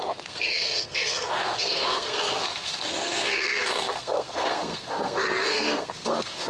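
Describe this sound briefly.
Two male striped skunks fighting, giving harsh calls that slide up and down in pitch, one after another with hardly a break.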